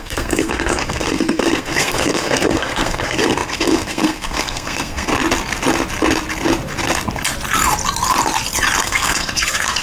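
Close-miked biting and chewing of frozen basil-seed ice pops: crisp ice crunches and crackles follow one another unevenly.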